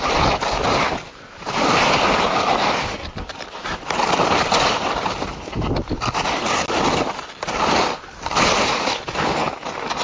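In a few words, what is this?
skis on snow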